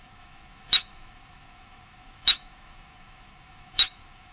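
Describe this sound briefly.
Quantum bio-electric health analyzer (AH-Q10) beeping during a test scan.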